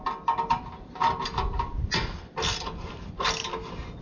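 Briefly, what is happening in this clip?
Ratcheting hand tool worked in short repeated strokes, with a squeaky, rasping edge, loosening bolts that are badly rusted.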